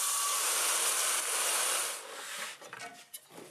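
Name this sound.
circular saw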